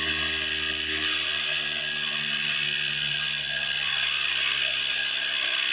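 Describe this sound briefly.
A steel lathe cutting tool being ground against the diamond wheel of a homemade bench grinder.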